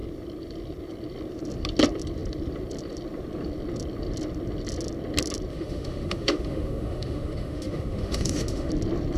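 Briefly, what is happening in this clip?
A bicycle being ridden on a paved street.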